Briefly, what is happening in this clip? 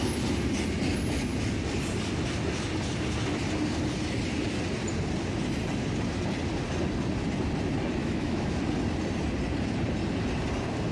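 Freight train of tank cars and covered hoppers rolling past: a steady rumble of steel wheels on rail with a rhythmic clickety-clack.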